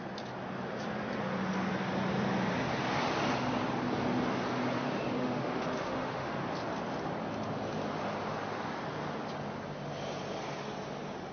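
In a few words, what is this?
car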